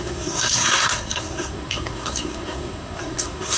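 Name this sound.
crisp packet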